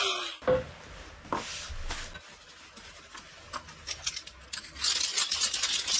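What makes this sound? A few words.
power tool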